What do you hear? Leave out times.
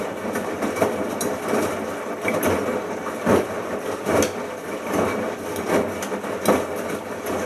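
Bosch Logixx WAS32461 front-loading washing machine in its first rinse, tumbling.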